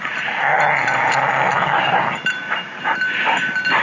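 A dog panting and pushing through deep snow as it runs back with a frisbee: a rough, steady hiss for the first couple of seconds, then short irregular scuffs.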